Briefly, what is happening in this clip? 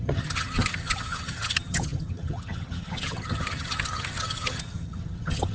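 Fishing reel being cranked in several stretches of whirring with small ticks, reeling in a small hooked snook, over a steady low rumble.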